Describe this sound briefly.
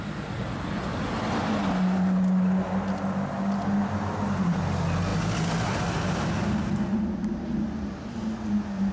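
Supercar V12 engines revving and pulling away.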